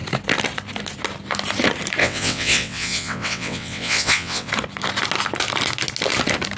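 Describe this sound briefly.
Shiny wrapper of a Panini FIFA 365 football card pack crinkling and tearing as it is opened by hand.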